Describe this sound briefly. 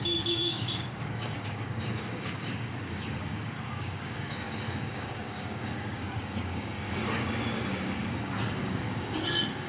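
Steady background ambience of traffic noise with birds chirping.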